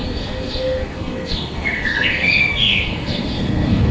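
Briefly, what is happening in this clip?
Sparrows chirping in quick series of short, high chirps, with a steady low rumble of background noise underneath.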